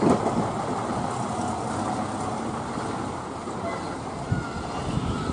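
Engine of a heritage rear-platform double-decker bus pulling away and driving off, running steadily, with a faint whine in the second half.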